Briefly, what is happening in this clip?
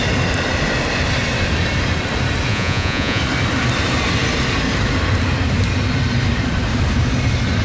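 Double-stack intermodal freight train rolling past at close range, a steady low rumble of wagons and wheels on the rails with faint high wheel whine.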